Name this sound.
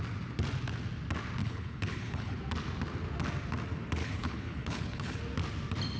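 basketball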